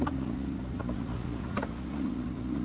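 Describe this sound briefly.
Small boat's engine running steadily under way, with water rushing past the hull and wind on the microphone. Scattered sharp ticks and knocks come from a gill net, with its floats and lines, running out of a bin over the side.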